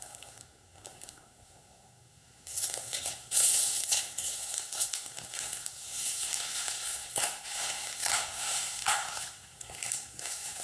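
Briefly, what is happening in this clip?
Hands kneading and folding white slime packed with foam beads and sequins, giving a dense run of crackling, crunching clicks.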